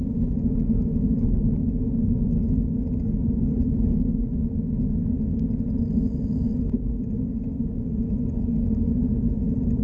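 Steady low rumble of riding along a paved path, tyre and wind noise picked up by a handlebar-mounted camera, with a constant low hum under it. A brief higher hiss about five and a half seconds in.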